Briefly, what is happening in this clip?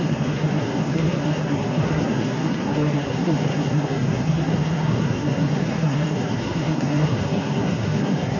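Industrial sewing machine running continuously at speed, stitching fabric tape into piping cord (dori): a steady, even mechanical whirr with a fast stitching chatter.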